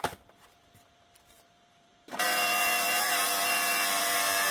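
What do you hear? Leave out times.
Angle grinder cutting into a water heater's steel shell.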